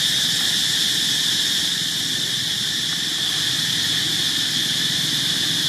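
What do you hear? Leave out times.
A steady, high-pitched insect chorus, one unbroken drone that holds the same level.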